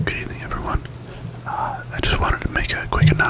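A man whispering close into a microphone, with small sharp clicks between the words.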